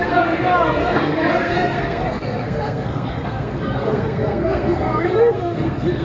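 Indistinct, overlapping speech and chatter of several people in an airport terminal, including a voice asking "are you good, are you good".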